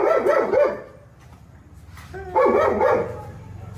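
A dog vocalising in two short bursts of whining yips, the first at the start and the second about two and a half seconds in, with a quiet pause between.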